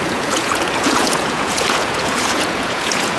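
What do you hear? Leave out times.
Shallow seawater sloshing and lapping close by.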